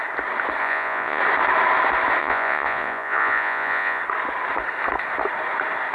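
Skis hissing and scraping over wind-packed snow on a downhill run, with scattered sharp clicks and knocks throughout.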